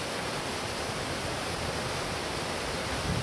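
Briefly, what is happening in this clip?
A few short, high, falling bird chirps over a faint forest background.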